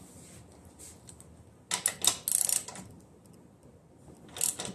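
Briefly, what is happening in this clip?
Hand tools clicking and clinking against the metal front axle and hub of a small dirt bike, in several short runs of quick clicks.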